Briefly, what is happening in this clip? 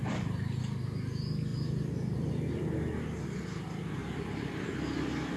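A motor running steadily with a low hum.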